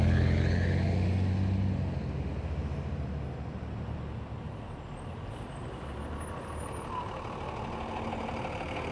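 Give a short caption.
Road traffic passing close by: buses and cars driving past.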